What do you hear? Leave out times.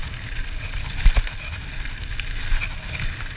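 Trek Slash full-suspension mountain bike ridden fast down a dirt trail: tyres rolling over dirt and the bike rattling and knocking over bumps, over a steady low rumble.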